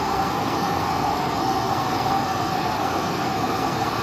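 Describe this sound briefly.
Steady cabin noise inside a Boeing 747-400ER taxiing after landing: the engines run at low taxi power, giving a constant whine over a low rumble.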